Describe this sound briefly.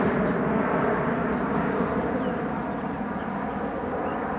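Airbus A300-600 freighter's twin jet engines at takeoff climb thrust: a steady rumbling jet noise that fades steadily as the aircraft climbs away.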